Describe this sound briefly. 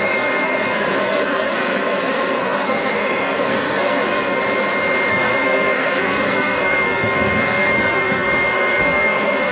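Forge running: a steady rushing noise with a thin, high, steady whine over it.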